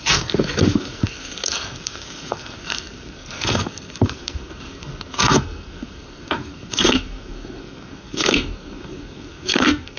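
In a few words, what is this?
slime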